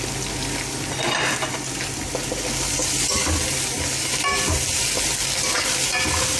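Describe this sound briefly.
Dried fish frying in oil in a metal pan, a steady sizzle.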